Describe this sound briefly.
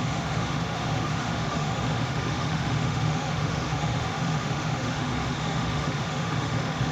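Kitchen ventilation fan running steadily: a constant motor hum with rushing air.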